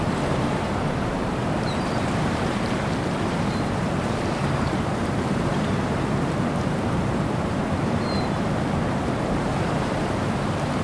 Niagara Pkwy, Niagara-on-the-Lake, ON, Canada - Tailrace of Sir Adam Beck II Generating Station
This recording was made with an H2n placed on the railing of a platform overlooking the tailrace of Sir Adam Beck II (SAB II) Generating Station in Niagara Falls, Ontario. We hear the hum of SAB II, the spill of water returned from the station to the Lower Niagara River, and the cry of gulls. SAB I and II have a combined generating capacity of about 2,123 megawatts – enough to power more than one million homes each year. The Niagara River Corridor is an Important Bird and Bird Diversity Area (IBA) frequented by at least 18 gull species. With thanks to Ontario Power Generation.
Golden Horseshoe, Ontario, Canada, 16 November 2020